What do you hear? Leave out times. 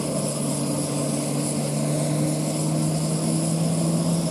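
Jet engines of F/A-18 Hornet fighters running on the flight line: a loud, steady high whine over lower tones that slowly slide in pitch.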